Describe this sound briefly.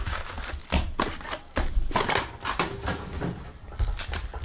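Cardboard trading-card hobby box handled and emptied, with its foil card packs sliding out and being gathered into a stack: irregular clicks, taps and crinkles.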